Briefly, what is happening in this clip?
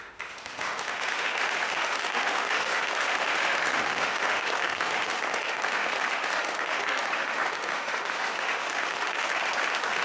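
Audience applauding: a brief hush.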